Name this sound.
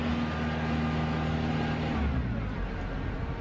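locomotive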